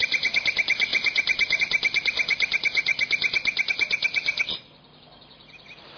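A rapid, even bird trill of about ten notes a second, high-pitched, cutting off abruptly about four and a half seconds in; after it, only faint scattered chirps over a low hiss.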